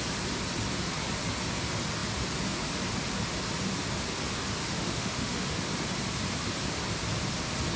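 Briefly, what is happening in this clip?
Tall waterfall plunging onto rocks at close range: a loud, steady rush of falling water.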